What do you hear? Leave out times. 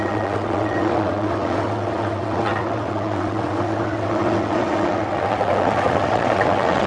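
Diesel engines of a crawler bulldozer and a Komatsu hydraulic excavator running steadily.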